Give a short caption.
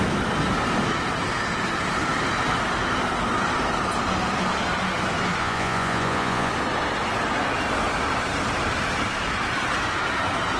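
Freight train approaching and passing on the rails.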